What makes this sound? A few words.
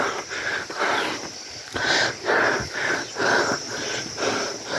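breathing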